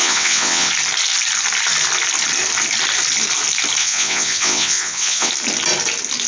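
Fennel seeds, mustard seeds and urad dal sizzling in hot sesame oil in a metal kadai while a metal ladle stirs and scrapes them around the pan, with a louder knock of the ladle about five and a half seconds in. This is the tempering stage before the onions go in.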